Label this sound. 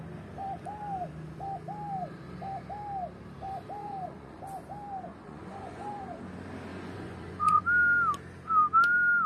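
whistling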